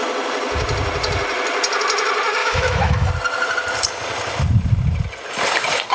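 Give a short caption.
Carlton radial drill cutting a hole through a sheet-metal panel with a 1-inch twist drill at slow speed.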